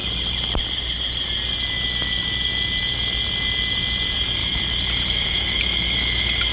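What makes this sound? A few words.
insects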